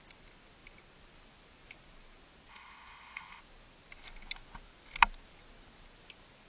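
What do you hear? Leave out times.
Climbing gear clinking and clicking: carabiners and cams on a harness rack knocking together as a cam is placed in a granite crack and a sling is clipped to it. The clicks come scattered.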